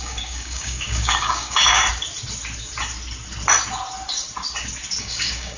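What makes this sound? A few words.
frying food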